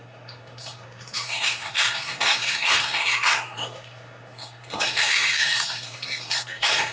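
Foil trading-card pack wrappers crinkling and rustling as the packs are picked up and handled. The crinkling comes in bursts, two longer runs and a short one near the end.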